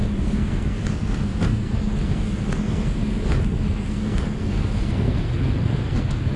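A 40 hp outboard motor runs at speed on a small inflatable boat, with wind buffeting the microphone and the hull slapping through choppy water a few times. The engine note drops lower about two-thirds of the way through.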